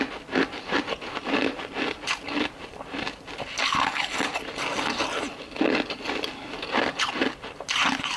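Close-up biting and crunching of frozen pink ice balls in the mouth: irregular sharp cracks and crunches as the ice is bitten and chewed.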